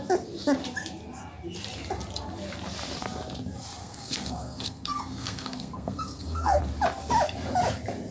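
Young Labrador Retriever puppies whimpering, a string of short high cries that each slide down in pitch, coming more often in the second half, with a quick run of them near the end.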